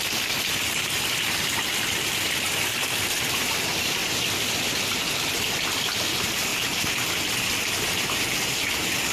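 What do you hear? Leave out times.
Heavy rain pouring steadily on pavement and grass: an even, unbroken hiss.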